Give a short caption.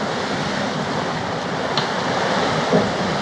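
Wind and sea noise on the open deck of a sailing catamaran under way, a steady rushing hiss.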